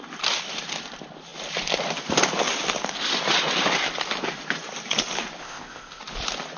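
Footsteps pushing through dry eucalyptus leaf litter, bracken and sticks: irregular rustling with short sharp twig snaps.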